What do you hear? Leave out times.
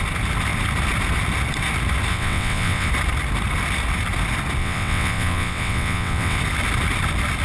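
Land yacht rolling at speed across a hard dry lake bed: steady rumble of the wheels on the lakebed with wind buffeting the microphone.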